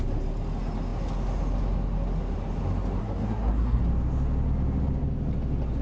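The Bristol MW5G's Gardner 5HLW five-cylinder underfloor diesel, heard from inside the coach. It gets louder at the start as the coach pulls away from the traffic lights under load, then keeps running strongly with a deep, steady note.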